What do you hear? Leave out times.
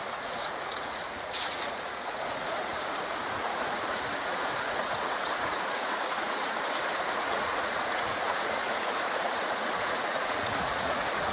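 A fast-flowing rocky stream rushing over stones, a steady rush of water.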